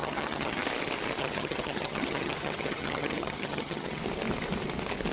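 Steady rain falling on standing water and wet ground, a dense even hiss of many small drop hits.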